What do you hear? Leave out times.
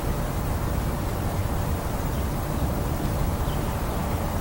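Steady low outdoor rumble of wind and background noise, with a few faint short high chirps.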